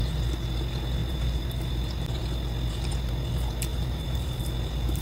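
Steady low background hum with a thin, steady high whine above it, and a faint click or two.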